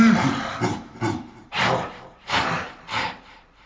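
A man's voice making non-speech noises into the microphone: a short pitched groan at the start, then four short breathy hisses about two-thirds of a second apart.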